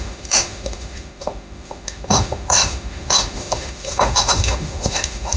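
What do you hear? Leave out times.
A metal utensil scraping and clinking against a bowl in short bouts, stirring a sticky slime mixture of glue and shaving foam.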